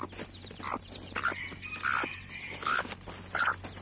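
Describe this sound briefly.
Mother hen clucking in short notes over food, with her chicks peeping in rapid, high, falling chirps.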